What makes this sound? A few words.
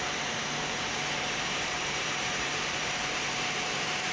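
lathe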